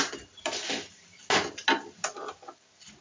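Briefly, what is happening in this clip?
Metal clatter and knocking of a wobbly tawa (flat griddle) rocking on the gas stove's grate as a roti is pressed down on it with a wooden roti press.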